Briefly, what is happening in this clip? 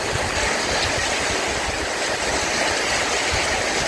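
Fast river rushing over stones, a steady wash of water noise, with a few faint clicks.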